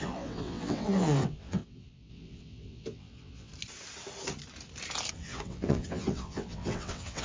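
Clear plastic protective film being peeled off the edge of a new TV screen, a faint tearing, crackling peel. About half a second in it gives a short squeak that falls in pitch.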